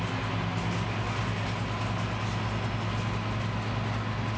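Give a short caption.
Inside a Scania K310UB city bus on the move: its nine-litre five-cylinder diesel engine runs steadily with a deep hum over road and body noise.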